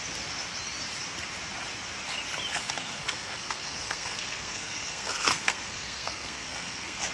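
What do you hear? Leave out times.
A giant panda chewing a bamboo shoot, a few crisp bites over a steady hiss.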